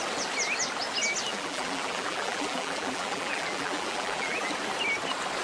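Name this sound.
stream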